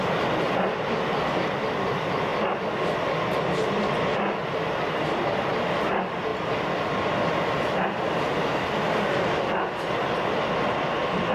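Gauge 1 model steam locomotive running slowly along the track: a steady running noise with a regular beat about every two seconds.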